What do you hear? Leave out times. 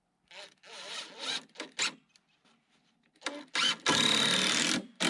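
Cordless impact driver driving screws into treated lumber in two runs.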